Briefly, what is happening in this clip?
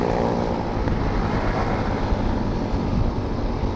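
Riding a Yamaha scooter: wind buffets the microphone over a steady rumble of motorcycle engines.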